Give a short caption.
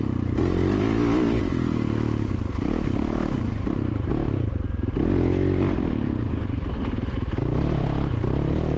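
Yamaha off-road dirt bike's engine under way, revving up and down again and again as the throttle is worked along a tight trail.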